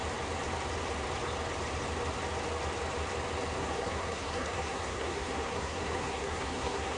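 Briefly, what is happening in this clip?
Elmo FP-C dual 8mm film projector running, its motor humming steadily over an even hiss.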